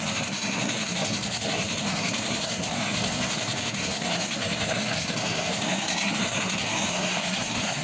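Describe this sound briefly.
Tractor engine running at a steady speed, driving a homemade tractor-mounted brush cutter that is mowing grass. The sound is a constant, unchanging engine note with a wide whirring noise over it.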